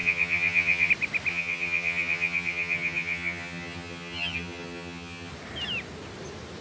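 Forest wildlife: a rapid, even, high-pitched trill of about thirteen pulses a second that stops about three and a half seconds in, followed by two short falling chirps about a second and a half apart.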